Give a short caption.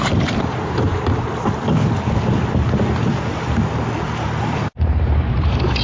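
River water rushing close by, with splashes and knocks as a trout is handled over the side of a raft.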